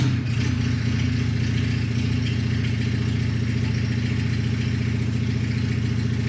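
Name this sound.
van engine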